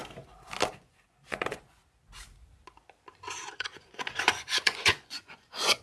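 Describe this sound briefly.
Paper towel pulled off a roll, torn and rustled as sheets are spread out.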